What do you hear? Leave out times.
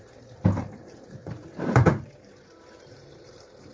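Water splashing and trickling in a kitchen sink as leafy greens are washed by hand in a plastic basin, with water poured from a metal pot over the leaves.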